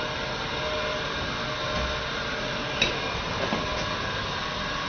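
A steady mechanical hum with hiss, with one sharp click about three seconds in.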